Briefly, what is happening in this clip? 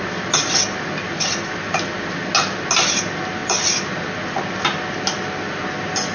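Salad greens and carrot strips tossed by hand in a stainless steel mixing bowl: scattered light clinks and taps against the metal.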